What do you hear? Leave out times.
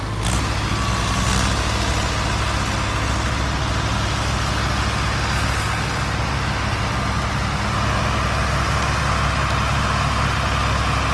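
Tractor diesel engine working under load as it pulls a fully loaded trolley, a steady low engine note that grows louder as the tractor draws closer.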